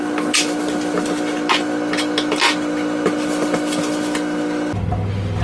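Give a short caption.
Baking prep on a kitchen worktop: a few sharp knocks and taps as bread rolls are shaped by hand and set into a metal muffin tin, over a steady hum.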